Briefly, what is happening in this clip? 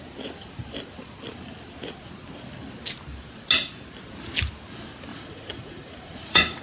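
Metal spoon clinking against a ceramic plate and bowl.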